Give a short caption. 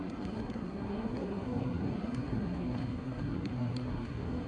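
Steady road-traffic rumble with a low engine hum.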